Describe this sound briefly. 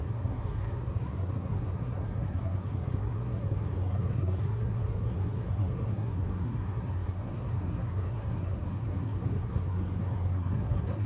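Caterpillar C-15 ACERT diesel of a 2005 Peterbilt 379 running under load on the road, heard from inside the cab as a steady low drone.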